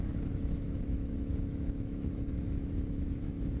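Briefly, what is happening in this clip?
Motorcycle engine running steadily at freeway cruising speed, heard from on the bike, under heavy wind rumble buffeting the microphone.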